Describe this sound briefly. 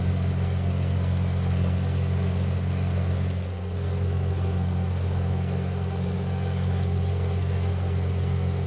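The 27-litre Rolls-Royce Meteor V12 petrol engine of a Comet A34 tank running steadily, a deep, even drone.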